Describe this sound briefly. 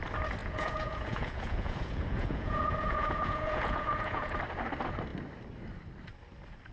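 Mountain bike descending a rough dirt and rock trail, heard from a helmet camera: wind buffeting the microphone and a steady rumble and rattle from the tyres and frame.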